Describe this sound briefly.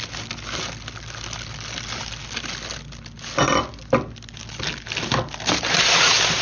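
Clear plastic bags crinkling and rustling as parts wrapped in them are handled and unwrapped, with a few sharp knocks.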